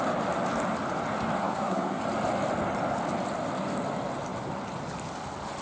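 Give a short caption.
Jet engines of a Boeing 787-9 airliner rolling on the ground, heard from a distance as a steady rumble with a faint whine, mixed with wind noise on the microphone.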